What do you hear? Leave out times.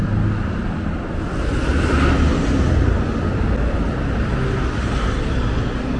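Road traffic on a wide city street: a steady rumble of engines and tyres.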